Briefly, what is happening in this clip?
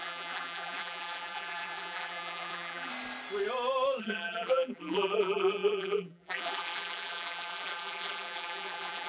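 Electric drill spinning a wire brush wheel against the rusty steel tubes of a bicycle frame and forks, scouring them down to bare metal: a steady whine over a hissing scrape.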